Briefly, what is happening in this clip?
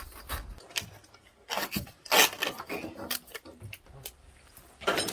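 Irregular light knocks, clicks and scraping of hand work on timber logs as they are fitted together.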